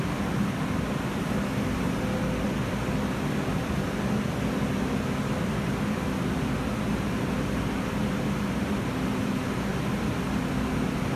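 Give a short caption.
MBTA Green Line light-rail train at the platform, a steady hum and rumble.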